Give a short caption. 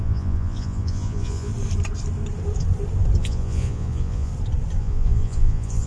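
Inside a car cabin while driving slowly: the low, steady rumble of the engine and tyres.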